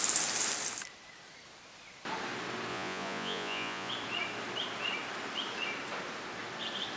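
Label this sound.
frying food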